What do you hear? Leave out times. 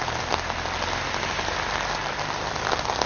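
Steady rain: a dense, even patter of drops on wet pavement, foliage and an umbrella held overhead.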